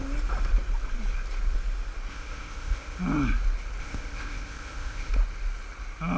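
Whitewater rushing and splashing around a small paddled boat running a rapid, with wind buffeting the microphone. A few short voice sounds break through, the clearest near the end.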